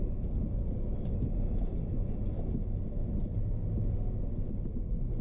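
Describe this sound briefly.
Log truck's diesel engine and drivetrain running as a steady low rumble, heard from inside the cab as the truck drives along a dirt road.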